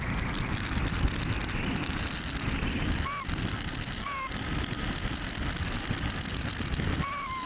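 Steady rushing wind noise on the onboard camera of an Easystar 2 RC plane in flight. Three short, high, call-like tones break through it, about 3, 4 and 7 seconds in.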